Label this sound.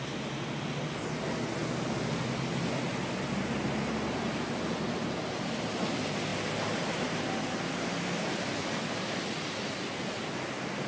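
ambient noise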